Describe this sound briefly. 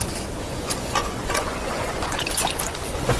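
Dry reed stalks and brush rustling and crackling, with irregular sharp snaps over a steady low hiss.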